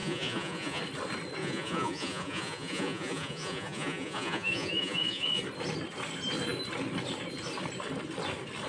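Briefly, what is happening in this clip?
Cow being milked by hand: jets of milk squirting in quick succession into a metal pail already part-filled with foamy milk.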